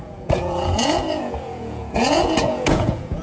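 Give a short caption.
Stage 2 tuned Nissan GT-R's twin-turbo V6 revved over and over, each blip rising in pitch, with loud bangs and crackles from the exhaust as unburnt fuel ignites and flames shoot from the tailpipes.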